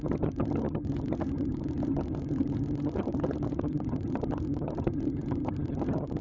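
A vehicle engine running steadily at low road speed, with a constant hum, while wind buffets the camera microphone in frequent crackles.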